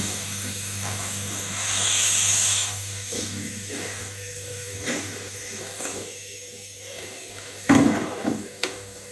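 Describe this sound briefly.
Hot air rework gun blowing on a motherboard to desolder a small 8-pin IC.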